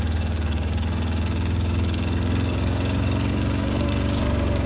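Arctic Cat diesel ATV's two-cylinder diesel engine running steadily, its pitch rising slightly near the end.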